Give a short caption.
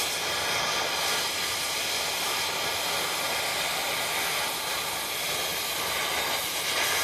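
Oxy-fuel cutting torch flame hissing steadily as it heats a bolt on a dirt pan's cutter blade red hot, to burn the rust off and free the bolt for removal.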